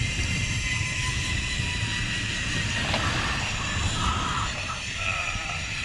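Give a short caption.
Zip-line trolley pulleys running fast along the steel cable, a steady high whine, with heavy wind buffeting the harness-mounted camera's microphone.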